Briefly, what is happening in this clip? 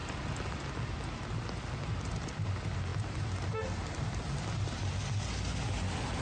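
Steady heavy rain falling.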